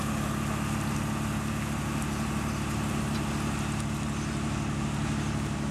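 Passenger launch's engine running steadily at a constant pitch while the boat manoeuvres close alongside the quay.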